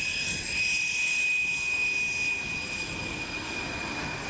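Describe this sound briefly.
Aero L-29 Delfín jet trainer's single Motorlet M-701 turbojet running during its takeoff.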